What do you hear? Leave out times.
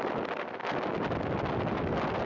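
Wind buffeting the microphone from a moving car, over road noise.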